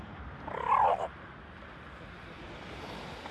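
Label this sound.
elephant seal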